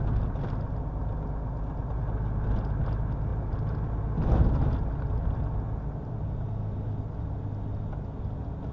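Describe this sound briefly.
Truck on the move.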